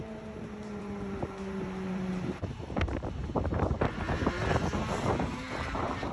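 A vehicle engine running with its pitch slowly falling, then, about two and a half seconds in, a stretch of rattling knocks and wind buffeting the microphone.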